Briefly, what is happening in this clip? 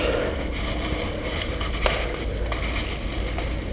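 A few soft footsteps and scuffs on a gritty concrete floor, spaced out and slowing, over a steady low rumble.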